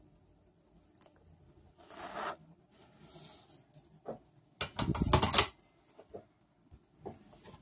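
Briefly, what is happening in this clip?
Handling sounds as a cassette recorder's circuit board and bottom case plate are moved and fitted back together.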